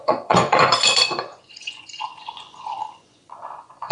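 A bottle of carbonated coffee kombucha opened under a towel, releasing about a second of fizzing hiss. The kombucha is then poured through a small mesh strainer into a glass with a quiet trickle, and a clatter of glassware comes near the end.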